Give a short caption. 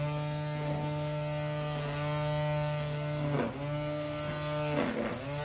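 Battery-powered string trimmer with an auto-feed line head.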